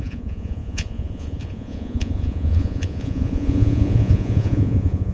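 Metal tweezers clicking and scraping against the phone's frame, a few sharp ticks, over a low droning hum that grows louder about two and a half seconds in.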